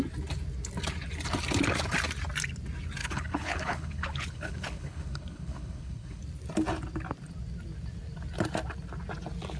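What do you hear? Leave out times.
Hands splashing and sloshing in a shallow muddy pool while grabbing small fish, in irregular splashes and splatters, over a steady low rumble.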